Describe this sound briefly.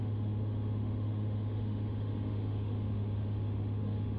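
Piston engine and propeller of a single-engine light airplane droning steadily, heard from inside the cockpit.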